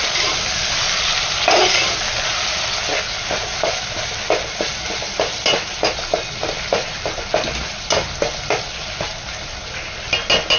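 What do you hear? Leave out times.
Onions and green chillies frying in oil in a metal pot, sizzling steadily while a slotted spatula stirs, with many sharp scrapes and taps of the spatula against the pot.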